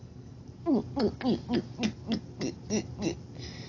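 A child's voice making a quick run of about ten short hooting calls, each falling in pitch.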